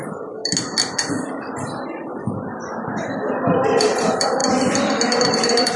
Sound effects > Objects / House appliances
Fingernails clicking an old metallic doorknob with filtered speech and ambience. Recorded on Honor 200 Smart.
metal, filter, touch